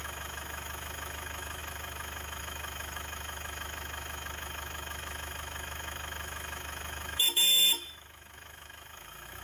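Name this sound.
diesel engine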